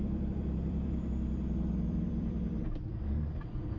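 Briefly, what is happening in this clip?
CAT C15 diesel engine of a Peterbilt 379 semi-truck running steadily under load with a high whine.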